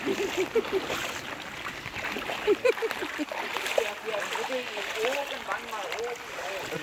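Shallow floodwater sloshing and splashing around bare feet wading through it, with scattered short splashes.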